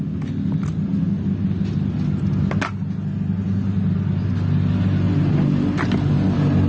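A motor engine running steadily with a low hum that grows louder near the end, with two sharp clicks of hard plastic toys being handled, about three seconds apart.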